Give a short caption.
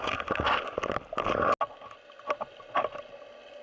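Underwater noise picked up by a speargun-mounted camera.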